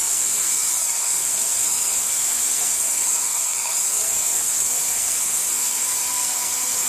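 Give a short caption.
Heavy-duty electric blender with steel bushings running at full speed, its stainless steel jar grinding whole garam masala spices (cinnamon, cloves, cardamom) to powder: a steady high motor whine with a hiss.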